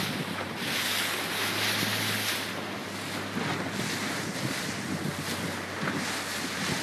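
Strong wind, about 20 to 24 knots, buffeting the microphone in gusts over rushing, breaking waves, with a low steady hum underneath.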